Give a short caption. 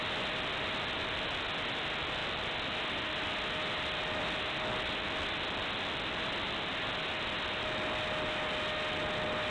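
Steady whine of an F-27C Stryker's electric pusher motor and propeller in flight, a constant tone under loud rushing wind noise on the onboard camera's microphone.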